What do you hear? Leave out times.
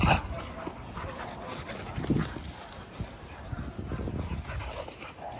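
Two dogs playing chase, with a few short dog vocal sounds.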